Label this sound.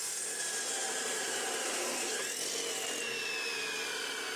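cut-off saw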